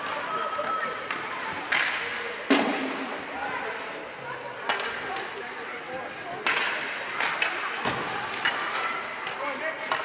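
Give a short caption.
Ice rink crowd during a youth hockey game.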